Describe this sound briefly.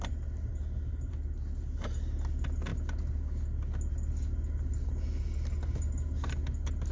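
Scattered clicks, rustling and handling knocks as a phone and hands move about a car's driver footwell.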